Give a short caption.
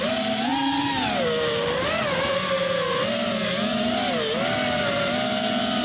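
FPV quadcopter's electric motors and propellers buzzing, heard close up from its onboard camera, the pitch swooping up and down constantly with the throttle.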